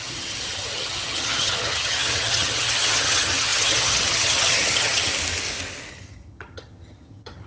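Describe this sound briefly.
N-scale Kato Amtrak ACS-64 locomotive and Amfleet cars running past on the track: the motor and wheels make a whirring hiss that grows louder.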